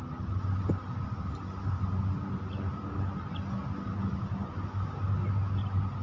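Steady low rumble of a running motor, a constant deep hum that goes on without a break.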